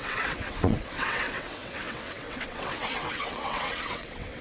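A spinning reel being worked by hand: a dull thump about half a second in, then two short whirring spurts of the reel a little over two and a half and three and a half seconds in.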